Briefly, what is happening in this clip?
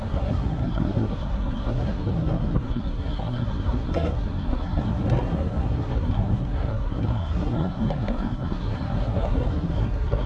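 Wind rushing over the microphone of an action camera mounted on a moving road bike, a steady low rumble that stays even throughout.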